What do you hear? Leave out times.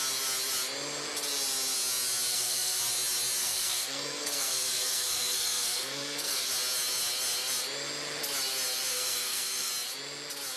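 Metabo WPB 18 LT BL 11-125 cordless angle grinder with a 36-grit flap disc grinding the steel edge of an anvil, dressing out chips and radiusing the corners.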